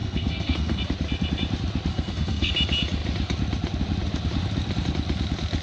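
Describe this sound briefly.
Honda XR650 single-cylinder dirt bike engine running under the rider as the group rides along.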